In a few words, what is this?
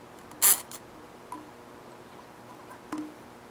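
impact wrench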